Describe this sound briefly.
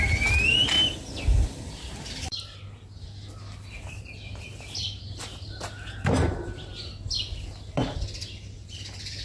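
Small birds chirping.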